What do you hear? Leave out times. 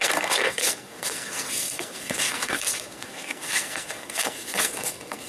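A stack of stiff Pantone colour cards being shuffled and fanned by hand.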